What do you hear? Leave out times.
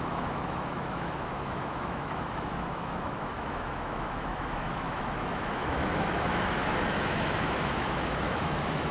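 Steady road traffic noise.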